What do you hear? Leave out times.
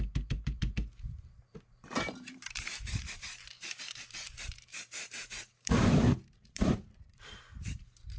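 A crumpled cloth dabbed quickly and repeatedly against wet spray paint on a board, with fingertips rubbing the surface, giving fast runs of soft scraping taps.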